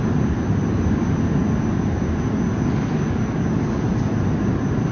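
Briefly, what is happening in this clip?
Steady mechanical rumble of running plant machinery, with a faint steady high whine.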